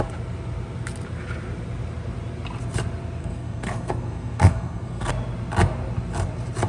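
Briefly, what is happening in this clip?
Kitchen knife chopping garlic and shallot on a plastic cutting board.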